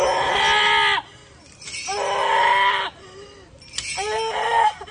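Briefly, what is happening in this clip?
A woman screaming in three loud wailing cries.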